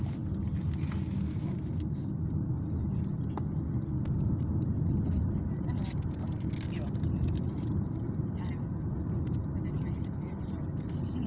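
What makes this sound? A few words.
car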